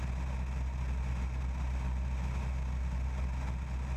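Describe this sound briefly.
Light aircraft's piston engine and propeller droning steadily in level flight, picked up by a camera mounted outside under the fuselage, with rushing airflow over it.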